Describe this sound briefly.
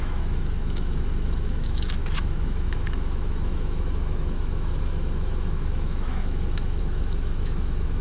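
Steady low rumble of wind on the microphone.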